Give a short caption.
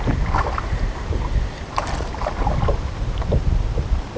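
Water lapping and slapping against the hull of a bass boat, with wind buffeting the microphone and small clicks and knocks.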